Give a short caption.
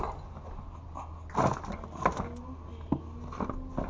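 Small boxes and bottles being handled and set down in a plastic storage tote: irregular knocks and clatters, about a dozen, over a steady low hum.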